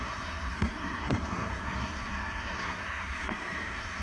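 Aerial firework shells bursting: two sharp bangs about half a second apart near the start, and a fainter one about three and a half seconds in, over a steady background hiss.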